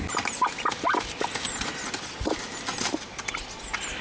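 A scatter of short, irregular taps and clicks, thickest in the first second and a half, with a few more spaced out after.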